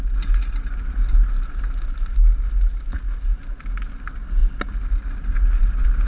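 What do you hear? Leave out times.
Mountain bike descending fast on a gravel forest trail: tyre noise over loose stones with scattered rattles and clicks from the bike, under heavy wind buffeting on the microphone.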